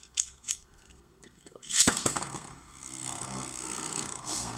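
A few light clicks, then about two seconds in a sharp crack as a Beyblade is ripcord-launched and hits a clear plastic stadium. The top then spins on the stadium floor with a steady whirring scrape.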